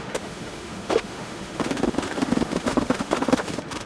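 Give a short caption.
Cooking at a gas stove.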